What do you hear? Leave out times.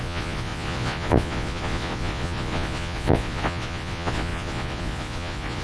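Old optical film soundtrack noise.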